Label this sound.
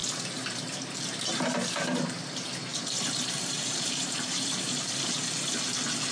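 water tap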